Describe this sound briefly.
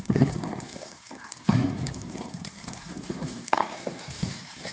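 Ground fountain firework hissing and crackling as it sprays sparks, with dense rapid pops throughout.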